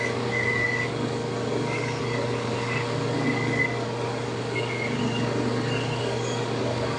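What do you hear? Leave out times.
Drill press spinning a sanding drum while a wooden corbel is pressed and worked against it, with a shop vacuum pulling dust through the table: a steady motor hum and rush of air. Short high whistles come and go over it.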